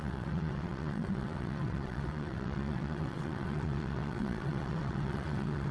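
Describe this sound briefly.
TTC Line 1 subway train running, heard from inside the car: a steady rumble of wheels and traction motors that grows gradually louder.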